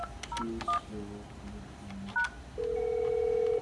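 Telephone keypad touch-tones (DTMF) as a number is dialed: about five short two-tone beeps, irregularly spaced, followed near the end by a steady tone lasting about a second.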